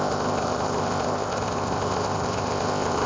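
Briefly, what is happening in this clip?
Briggs & Stratton 3.5 hp single-cylinder four-stroke lawnmower engine running just after a cold start.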